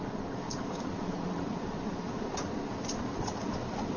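Steady background hum, with scattered faint crinkles and clicks from a DVD case's packaging being worked off by hand.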